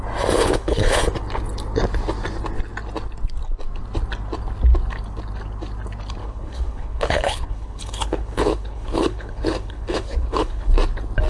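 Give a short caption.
Close-up eating sounds: noodles slurped up from a bowl of soup in several long pulls, with bites and chewing of a crunchy pickled cucumber between them.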